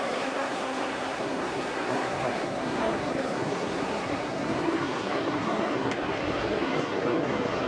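A pack of dirt-track modified race cars running at speed, their engines sounding together as one loud, steady drone with wavering pitches.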